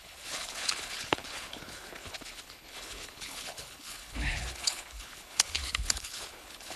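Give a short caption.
Footsteps crunching irregularly over thin snow and dry leaves, with clothing rustling and several low thumps on the microphone. Faint voices are heard in the background.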